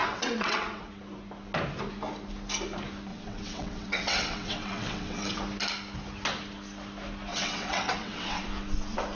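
Irregular clattering and knocking of stage props being handled on a wooden stage floor, busier and louder near the end, over a steady low hum.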